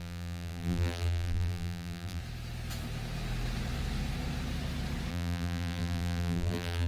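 Nissan March four-cylinder engine idling rough, heard inside the cabin, with two brief louder stumbles in its note about half a second in and near the end. It is the shaking idle that the owner puts down to worn spark plugs and ignition wires.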